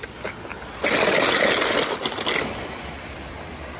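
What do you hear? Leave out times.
Surf washing over a rocky shore, with die-cast toy cars clattering against one another in a plastic tub.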